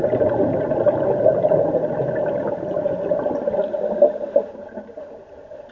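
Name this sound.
scuba regulator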